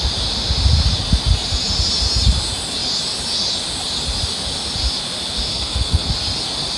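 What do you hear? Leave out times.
Cicadas singing in a continuous chorus, a steady high shimmering buzz, with occasional low bumps on the microphone.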